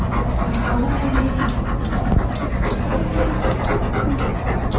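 A large black dog panting steadily with its mouth open, in a run of short breaths. A single sharp knock sounds about halfway through.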